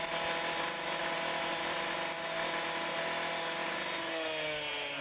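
Handheld cut-off saw running at speed as its blade cuts through a stone block, a steady high engine note that sags slightly in pitch in the last second as the blade is loaded.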